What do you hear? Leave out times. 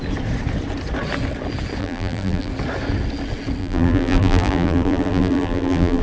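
Mountain bike riding fast over a dirt singletrack: wind rush and rumble on the handlebar camera's microphone, with scattered knocks from bumps.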